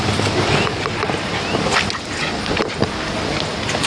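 Handheld camera being moved about: rustling handling noise with about half a dozen sharp clicks and knocks scattered through it.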